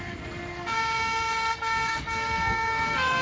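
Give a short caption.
A bus's basuri telolet horn with roof-mounted trumpets, playing a tune in loud, held notes that step up and down, over the low noise of the bus running.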